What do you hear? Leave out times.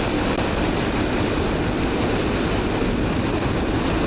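Steady, loud wind and road noise from riding at highway speed on a motorcycle, with a constant low engine drone underneath.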